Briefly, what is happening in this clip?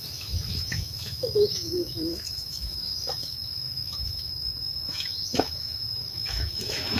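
A steady, high-pitched insect drone from cicadas or crickets, with a few soft taps of footsteps on stone paving.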